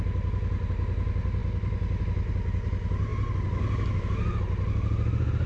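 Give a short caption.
Honda CRF1000L Africa Twin's parallel-twin engine running under way.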